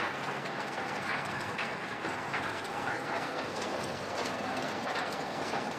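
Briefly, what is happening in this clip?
Arecanut (betel nut) de-husking machine running steadily, a dense, continuous rattle of many small knocks as nuts are fed through and husked.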